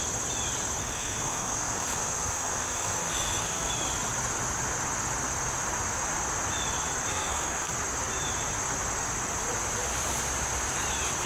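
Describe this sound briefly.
A steady, high-pitched insect chorus drones throughout.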